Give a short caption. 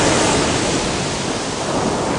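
Rough sea surf breaking on a sandy beach and washing up the sand in rushing surges.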